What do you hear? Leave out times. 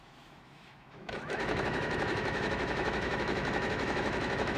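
Domestic sewing machine zigzag-stitching the edge of a single layer of fabric.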